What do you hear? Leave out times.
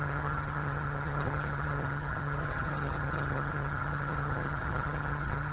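Cruiser motorcycle engine running at a steady cruising pace, heard from the rider's seat, with wind rumbling over the chest-mounted microphone.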